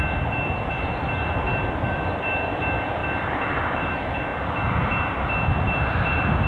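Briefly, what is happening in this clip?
Distant approaching train, hauled by steam locomotive R711 and diesel-electric T395.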